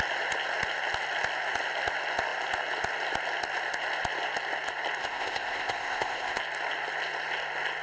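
An audience applauding steadily, with the speaker at the podium clapping along, his individual claps standing out now and then above the applause.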